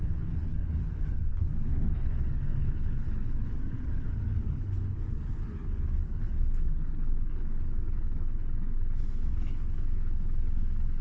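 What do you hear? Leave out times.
Scania OmniLink city bus driving: a steady, loud low rumble from its engine and running gear.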